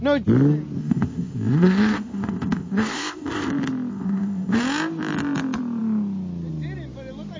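Infiniti G35's 3.5-litre V6 being revved through a custom 2-inch single-exit catback exhaust, heard from just behind the tailpipe: four revs that rise and fall, the last one sinking slowly back toward idle near the end.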